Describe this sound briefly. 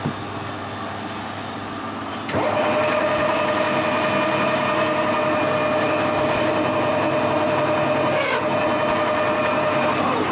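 Metal lathe running while it machines an aluminium spacer.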